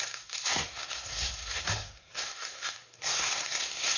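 Clear plastic bags of diamond-painting drills crinkling and rustling as they are handled and laid down on the kit's paper-backed canvas, with a couple of soft thumps.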